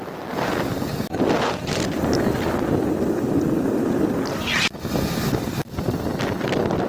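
Wind rushing over the microphone of a moving motorcycle, with engine and road noise underneath. The sound drops out abruptly three times.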